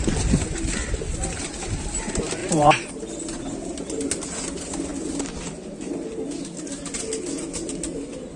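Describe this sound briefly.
Domestic pigeons cooing, a low wavering coo that goes on steadily.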